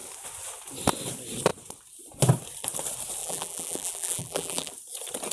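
Cardboard packaging being handled: small boxes of packed T-shirts scraped and shifted inside a cardboard carton, with rustling and a few sharp knocks, the loudest a thump a little under two and a half seconds in.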